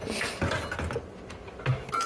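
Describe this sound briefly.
Small hand tools working on a circuit board.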